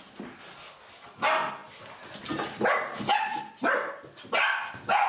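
Golden retriever puppies barking: a run of about seven short, high-pitched barks, starting about one and a half seconds in and coming roughly every half second.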